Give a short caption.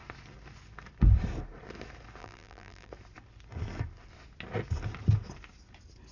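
Hands squeezing handfuls of gym chalk powder and crumbling chalk blocks: irregular soft crunches and crackles.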